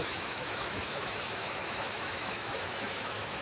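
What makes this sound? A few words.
ambience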